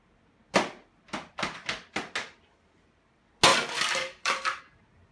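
Aerosol shaving-cream can spraying in short, sharp spurts: one about half a second in, a quick run of five, then two longer, louder spurts near the end.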